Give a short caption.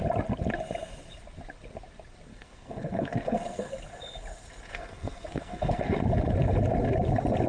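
Underwater scuba breathing.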